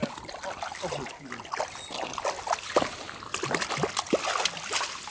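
A hooked trout thrashing and splashing at the water's surface while it is drawn into a landing net, in quick irregular bursts of splashing.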